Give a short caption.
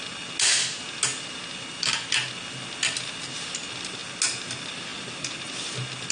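Homemade pick and tension wrench working the levers inside a three-lever mortise lock, giving irregular small metallic clicks and ticks with a few louder clicks.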